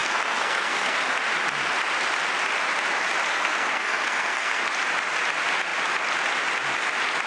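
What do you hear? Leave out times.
A large audience applauding, steady and unbroken.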